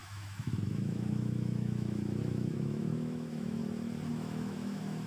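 Steady rush of a small garden waterfall splashing into its pond. About half a second in, a loud engine comes in suddenly and keeps running with a steady pulsing hum, louder than the water.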